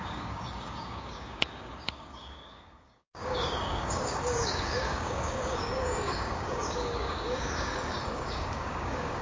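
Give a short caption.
Woodland birdsong from several birds: high, rapidly repeated notes and trills.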